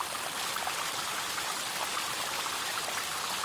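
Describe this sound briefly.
Small waterfall on a fast-flowing stream: water rushing and splashing steadily, dotted with many small sharp drips and splashes.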